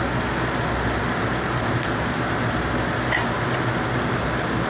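Steady low room noise with two faint short ticks, one about two seconds in and a sharper one a little after three seconds, while sealant is squeezed from a caulk tube.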